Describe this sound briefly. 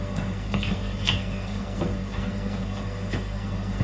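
Kitchen knife knocking and clicking against a wooden cutting board while filleting an eel: a few short light knocks.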